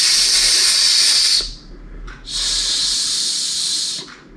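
A man's voice making a long, drawn-out 'sss', the /s/ phoneme said like a snake's hiss, twice, the second a little quieter.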